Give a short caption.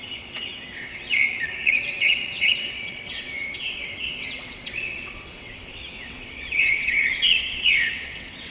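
A songbird singing.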